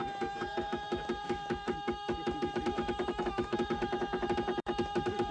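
A knife point rapidly stabbing a tabletop between spread fingers, a fast train of sharp knocks that speeds up, over a steady held tone that rises slightly in pitch.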